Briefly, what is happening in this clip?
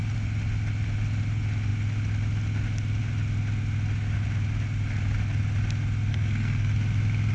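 Cruiser motorcycle engine running steadily at highway cruising speed, heard from the rider's seat, with a steady haze of wind and road noise.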